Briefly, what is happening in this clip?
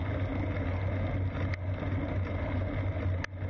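Loud, steady rumble from a GoPro Hero 2 on a bicycle's seat post while riding on a wet road: vibration from the tyres and frame carried into the camera.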